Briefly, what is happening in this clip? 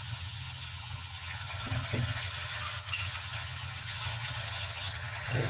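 Besan-battered pakoras deep-frying in hot oil in a kadhai.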